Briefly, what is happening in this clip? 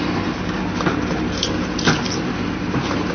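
Powdered seasoning being shaken over raw chicken wings in a bowl.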